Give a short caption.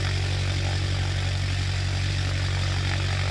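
Aircraft piston engine on a propeller test stand, running steadily.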